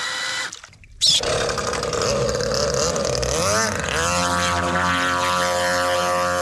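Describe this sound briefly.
Handling noises of the jet unit being worked on, with scattered clicks and knocks.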